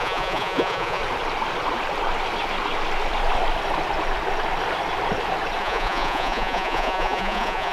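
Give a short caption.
Shallow creek water running and rippling over a sandy, stony bed: a steady rushing with no pauses.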